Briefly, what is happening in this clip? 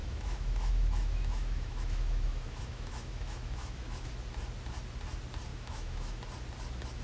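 Graphite pencil hatching on sketchbook paper: rapid, closely repeated short scratchy strokes as curved shading lines are laid down with a pencil going dull, over a steady low hum.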